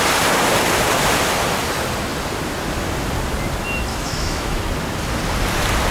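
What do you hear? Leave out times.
Small waves washing onto a sandy lakeshore, with wind buffeting the microphone.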